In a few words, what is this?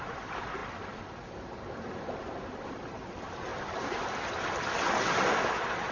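water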